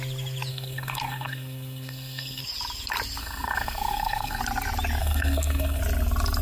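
Seawater sloshing and splashing around a camera held at the surface, over a steady low hum that cuts off about two and a half seconds in. The camera then goes under, and the sound becomes a muffled underwater rumble that grows louder, with a fine rhythmic flutter and the pops of bubbles.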